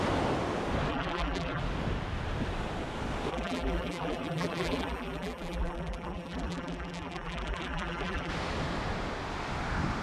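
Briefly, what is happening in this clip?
Ocean surf washing up a sandy beach in repeated swells.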